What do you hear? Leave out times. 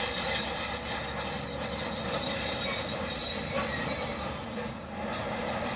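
Shantui crawler bulldozer working: its diesel engine runs steadily under load while the steel tracks squeal and clank.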